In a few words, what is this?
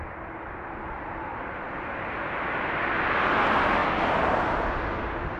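jet airliner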